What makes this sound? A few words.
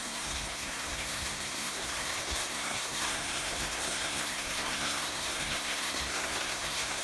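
hiss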